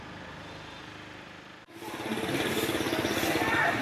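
A small truck's engine running with a steady low hum, which breaks off abruptly about two seconds in. It gives way to louder street noise with motorbike engines and faint voices.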